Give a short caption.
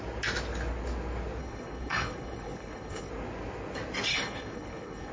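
Eggs knocked against the rim of a glass mixing bowl to crack them, with a metal spoon clinking on the glass: a scattered series of sharp taps and clinks.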